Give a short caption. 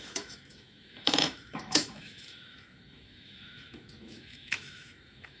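Small scissors snipping through thin craft paper, cutting out a drawn triangle: a string of short, irregular snips.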